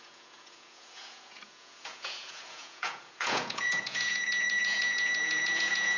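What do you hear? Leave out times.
Light clunks and scrapes as a brick microwave kiln and its lid are set inside a microwave.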